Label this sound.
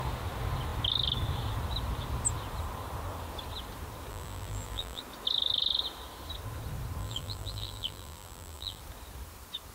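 songbird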